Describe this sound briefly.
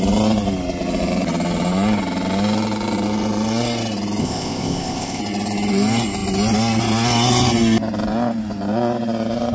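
Small dirt bike engine revving up and down as it rides around, its pitch rising and falling with each throttle change.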